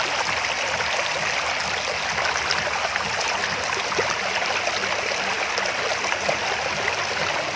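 Shallow river water running over a stony bed: a steady babbling rush with many little splashes and gurgles.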